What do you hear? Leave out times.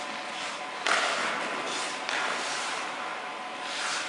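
Hockey goalie's skate blades scraping and carving across the ice through a series of pushes and stops.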